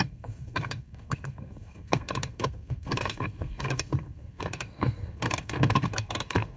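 Socket ratchet clicking in quick, uneven strokes, backing out the last bolt that holds the heater core housing in.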